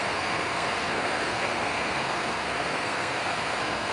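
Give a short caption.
A steady, even rushing hiss of background noise.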